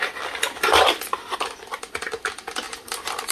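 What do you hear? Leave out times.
Cardboard box and its packaging being handled while a diecast model car is worked loose inside it.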